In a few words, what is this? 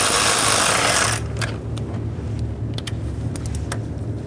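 power tool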